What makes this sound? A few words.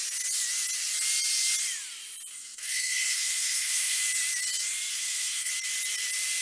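angle grinder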